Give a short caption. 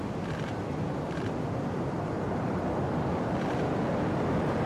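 Jet engines of the Red Arrows' BAE Hawk trainers as the formation flies past.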